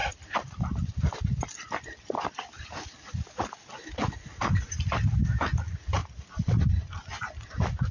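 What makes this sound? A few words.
footsteps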